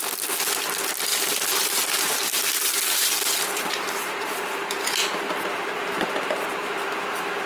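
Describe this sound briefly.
Small knife blade slitting and scraping through the plastic shrink-wrap seal on a phone box.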